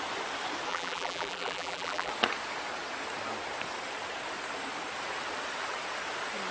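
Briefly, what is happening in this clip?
Shallow stream rushing over rocks, a steady hiss of running water.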